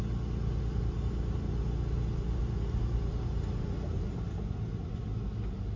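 Road-train prime mover's diesel engine running as the truck drives along, heard from inside the cab as a steady low rumble.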